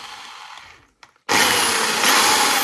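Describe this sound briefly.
Hammer drill switched to non-hammer mode and run at low speed, working into wood.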